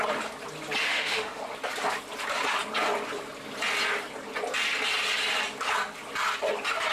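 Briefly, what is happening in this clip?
Water trickling and splashing, unevenly, as it seeps into an underground bunker and floods it.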